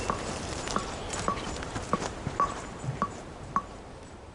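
Footsteps of a hiker on a leaf-strewn dirt forest trail, faint crunching steps at about two a second, fading out near the end.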